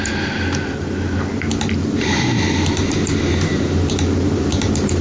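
Scattered, fairly quiet clicks from a computer mouse and keyboard as chart labels are edited on screen.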